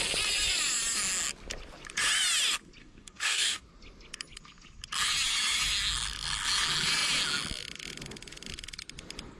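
Spinning fishing reel whirring in bursts as its handle is cranked: a long run at the start, two short bursts about two and three seconds in, then another long run in the middle.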